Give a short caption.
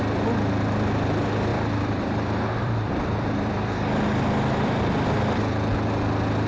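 Mud motor running steadily under way, pushing a 14-foot aluminum boat, its engine note holding an even pitch, with water rushing along the hull.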